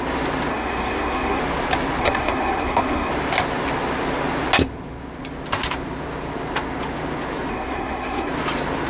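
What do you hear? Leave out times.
Light metal clinks and taps from handling the pressed-steel body panels of a 1970s Tonka forklift toy on a workbench.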